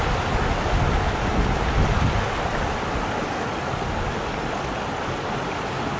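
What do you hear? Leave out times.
Cascading mountain creek: a steady rush of water tumbling over rocks.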